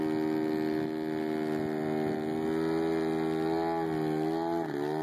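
Single-cylinder or twin 3W 150cc gas engine and propeller of a 42% scale Yak RC aerobatic plane running at high throttle, holding the plane in a nose-up hover with its tail dragging on the grass. The pitch holds steady, then dips briefly near the end and picks up again as the throttle is worked.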